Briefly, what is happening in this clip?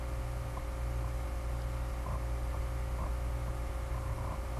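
Steady low electrical hum with hiss, picked up by a computer's microphone while nobody speaks, with faint scattered ticks.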